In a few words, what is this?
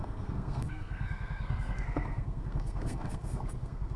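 rooster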